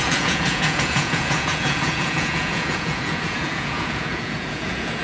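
Freight train cars rolling past, a steady, even rumble, heard from inside a vehicle's cab.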